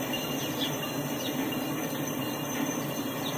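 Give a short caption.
Freight train with diesel locomotives rolling past, a steady rumble of wheels on rail and engines, with faint, scattered wheel squeals.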